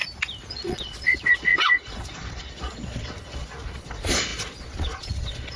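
A small dog giving a few short, sharp yaps, the loudest about one and a half seconds in.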